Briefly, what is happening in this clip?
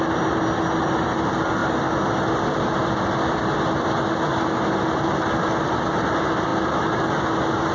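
A steady rushing hum with one constant low-middle tone, like building ventilation or other machinery running. It holds at the same level throughout, with no distinct crow calls standing out.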